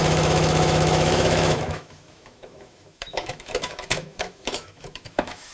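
Electric sewing machine stitching at a steady speed, stopping about two seconds in. Scattered light clicks and fabric rustling follow as the quilted work is handled.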